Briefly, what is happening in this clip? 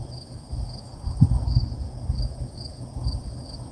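A cricket chirping in an even, steady rhythm, faint.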